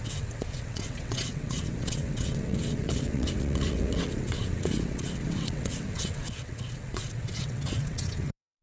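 A hand-held stone grinding chilies and sugar in a wooden mortar: quick rhythmic scraping strokes, about four to five a second. The strokes cut off abruptly near the end.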